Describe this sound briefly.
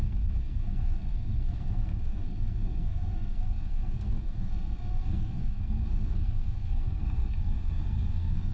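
Renault Clio driving over a rough gravel dirt road: a steady low rumble of engine and tyres on loose stones.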